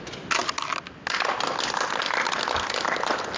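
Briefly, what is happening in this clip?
A small group clapping their hands in two bursts.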